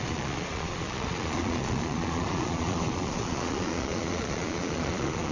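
Low surf breaking and washing up a sandy beach: a steady rush of waves.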